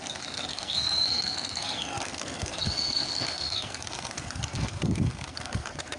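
A flock of pigeons taking off, wings fluttering and clattering, with two long high whistles in the first half. A few heavy thumps come about four and a half seconds in, the loudest moment.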